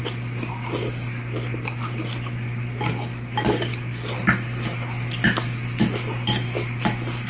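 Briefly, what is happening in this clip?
Chewing and crunching of salad greens and chicken, with a metal fork clicking and scraping in a bowl.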